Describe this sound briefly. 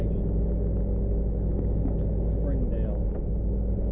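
Class C motorhome's engine and road rumble heard from inside the cab while driving along the highway.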